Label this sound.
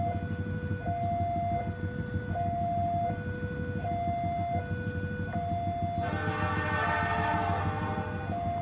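train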